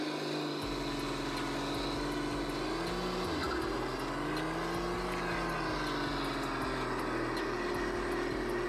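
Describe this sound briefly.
Engine-sound module of an RC Toyota Land Cruiser crawler playing a simulated engine through its small speaker. It idles steadily.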